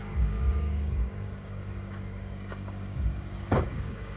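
A 2008 Nissan Sentra's four-cylinder engine idling steadily, fitted with a newly installed cold air intake. A single sharp clunk sounds about three and a half seconds in.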